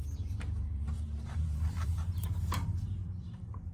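1954 Allis-Chalmers WD45 tractor engine idling, a steady low rumble, with a few faint clicks over it.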